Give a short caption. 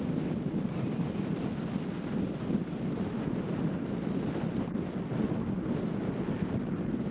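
Strong wind buffeting a GoPro Fusion camera's microphones: a loud, steady rush of wind noise.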